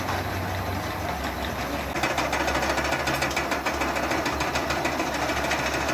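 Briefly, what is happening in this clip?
Small electric wool-spinning machines running together, a steady motor hum with a fast, even rattle.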